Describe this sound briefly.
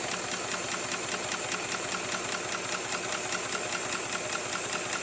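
HIGHTEX 7273PLK programmable automatic sewing machine stitching heavy camouflage belt webbing, its needle running at speed in a fast, even rhythm with a steady high whine. It starts abruptly and runs without a break.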